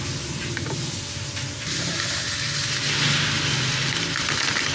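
A wire whisk stirring thick cream-cheese batter in a bowl, a soft wet swishing. About two seconds in it gives way to the hiss of instant coffee powder being poured into the bowl, with a quick run of pattering ticks near the end.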